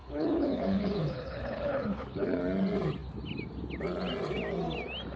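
Male lion roaring: a series of deep roars and grunts, about one a second.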